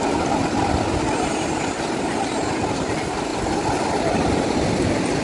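Steady wash of low surf with wind buffeting the microphone, a continuous rushing rumble.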